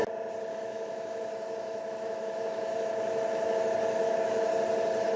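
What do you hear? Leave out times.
Air spray gun hissing as it sprays clear finish onto wood, over a steady mechanical hum with several steady tones.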